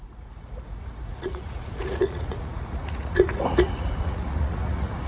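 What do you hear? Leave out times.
Background ambience fading in from silence: a low rumble and a steady hiss with a faint high tone, broken by scattered light clinks and knocks.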